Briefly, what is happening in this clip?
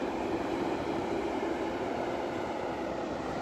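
JCB backhoe loader's diesel engine running under load as the front bucket pushes and levels soil.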